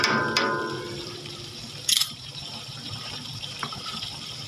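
Pork belly simmering in sauce in a stainless steel wok, a steady bubbling hiss. Near the start a utensil knocks twice against the wok, which rings briefly, and there is another short clatter about two seconds in.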